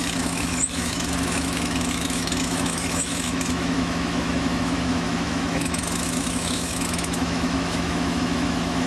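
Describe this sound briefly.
Steady motor hum from a cordless drill turning the arbor of a mainspring winder, with a few faint clicks early on.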